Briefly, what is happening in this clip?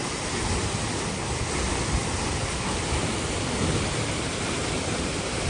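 Waterfall rushing close by: a steady, even roar of falling water with no rhythm or pitch.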